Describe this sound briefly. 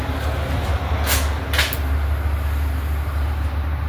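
An engine running steadily with a low, even hum.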